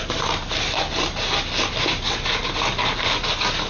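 Scissors cutting through a sheet of crumpled white paper: a steady run of short, crisp snips, about three a second, with the paper rustling.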